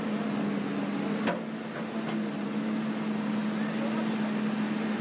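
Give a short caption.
Diesel engine of a Caterpillar 320D excavator running steadily with a constant drone, with a few short sharp knocks.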